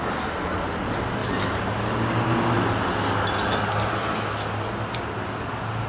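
Steady street traffic noise, with a vehicle's low engine hum swelling and passing through the middle. A few faint, light clicks come about a second in and again around three seconds in.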